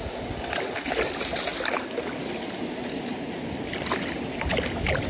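Water splashing in two short spells of crackly strokes over a steady low wind rumble on the microphone.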